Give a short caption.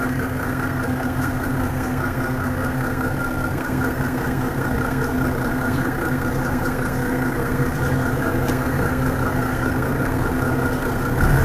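Mercedes-Benz Citaro city bus's diesel engine idling steadily.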